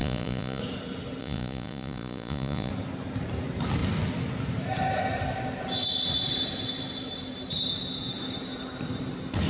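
Indoor volleyball play: a ball thud about three and a half seconds in and a sharp, loud hit of the volleyball right at the end, over a steady hum and players' voices.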